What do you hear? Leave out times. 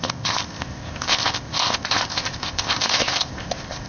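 Typing on a computer keyboard: irregular runs of quick keystroke clicks with brief pauses between them.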